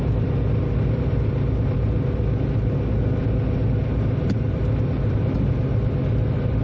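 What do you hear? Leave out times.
Train running steadily along the line, heard from the driver's cab: an even, deep rumble of wheels on track with a faint steady hum above it.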